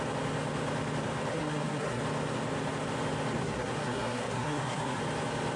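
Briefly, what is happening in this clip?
Combine harvester's engine idling, a steady hum that does not change.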